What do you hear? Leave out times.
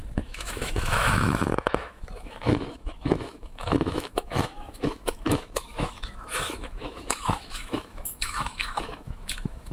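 Close-miked biting and chewing of a chunk of refrozen shaved ice: dense, rapid crunches throughout.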